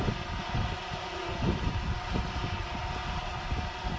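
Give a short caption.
Small drone hovering overhead, its propellers giving a steady whine whose pitch wavers and shifts later on as it manoeuvres. Gusty wind rumbles on the microphone.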